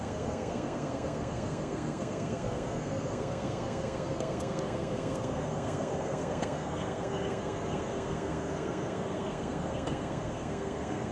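Steady rumbling running noise of a vehicle in motion, with a faint hum, a single thump just after the start and faint short chirps in the second half.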